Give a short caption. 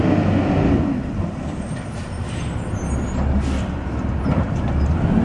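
Automated side-loader garbage trucks picking up carts: the diesel engine revs up and down repeatedly as the hydraulic arm lifts and dumps them, with a whining glide and several sharp bangs and hisses.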